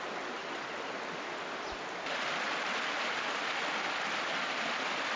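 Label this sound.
stream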